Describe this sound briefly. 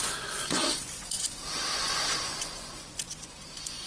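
Handling noise at a workbench: a few light metallic clicks and rustling.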